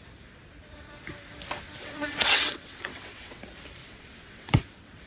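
Insects buzzing. About two seconds in there is a louder, half-second rustling burst, and two sharp clicks come near the end.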